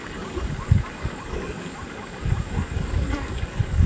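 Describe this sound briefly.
Steady high-pitched insect drone, with irregular low rumbles and bumps.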